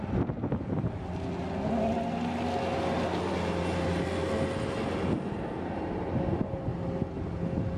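A motor engine running steadily for about seven seconds, from about a second in, with rough gusty noise before and after it.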